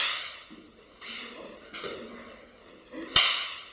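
Wooden fighting sticks clacking against each other twice, about three seconds apart. Each sharp crack rings out in the hall.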